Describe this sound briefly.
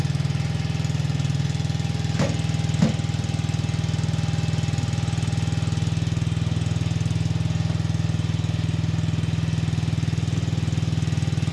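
Coconut milk screw-press machine running steadily under load as it squeezes grated coconut, its drive giving an even low drone.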